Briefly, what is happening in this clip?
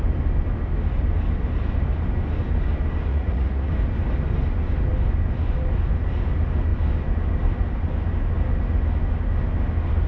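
Steady running noise of a moving vehicle: a heavy low rumble under an even rushing noise, with a thin steady high whine held throughout.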